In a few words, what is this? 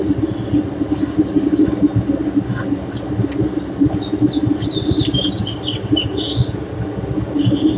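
birds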